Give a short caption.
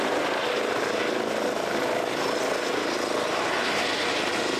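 Medical helicopter's rotor and engine noise as it comes in and lands.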